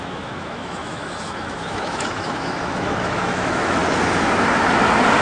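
A car passing on the street: its tyre and engine noise swells over a few seconds, is loudest near the end, then drops away.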